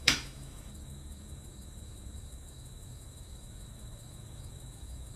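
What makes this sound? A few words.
light switch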